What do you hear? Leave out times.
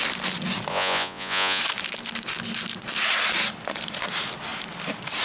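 Crinkling and rustling of plastic sheeting and a polystyrene insulation board being pressed and shifted by a gloved hand on top of a wooden beehive, with small irregular scrapes and clicks.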